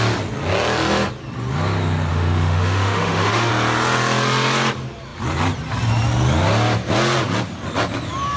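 Monster truck engine revving hard under heavy throttle, its pitch rising and falling, with two brief drop-offs as the throttle is lifted, while the truck tears around the dirt track and launches off a jump near the end.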